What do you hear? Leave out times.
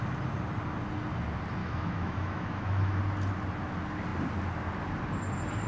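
Steady outdoor vehicle and engine rumble, like street traffic or idling trucks, with a deeper rumble swelling a couple of times and a few brief high-pitched chirps.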